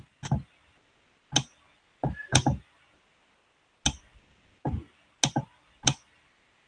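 Computer mouse clicking, about nine short sharp clicks at irregular intervals.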